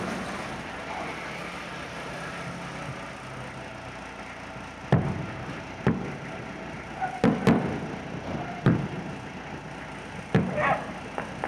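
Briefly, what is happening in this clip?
Aerial firework shells bursting in the distance: a couple of dozen sharp bangs at irregular intervals, some in quick clusters, each dying away briefly.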